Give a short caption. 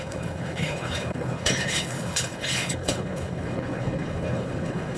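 Egg paratha sizzling as it fries on a flat tawa griddle, with a steel spatula scraping and clicking against the pan several times as the paratha is lifted and turned, the clicks bunched in the later half.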